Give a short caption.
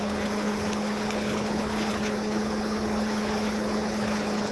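Steady machine hum with a constant droning tone and a fainter overtone above it, never changing in pitch or level.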